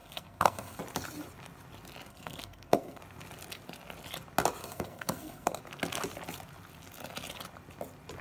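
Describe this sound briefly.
Metal ladle stirring milk thickened with custard powder in a steel pot: irregular scrapes and clinks of the ladle against the pot's side and bottom. The stirring is quick, to keep the custard from forming lumps.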